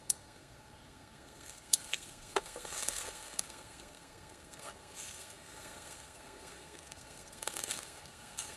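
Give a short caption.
Repeated bursts of rustling as a nylon mesh bug net is gathered and pulled off a hammock, mixed with footsteps in dry fallen leaves and a few sharp clicks.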